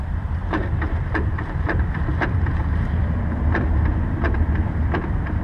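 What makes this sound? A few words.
driveshaft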